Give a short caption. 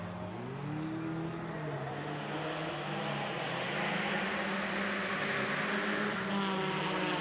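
Bilcross race car engines running hard, their pitch climbing and dropping again and again through gear changes.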